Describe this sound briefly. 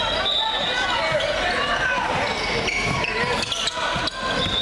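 A basketball being dribbled on a hardwood gym floor amid indistinct chatter, echoing in a large gym. A high steady whine comes and goes several times.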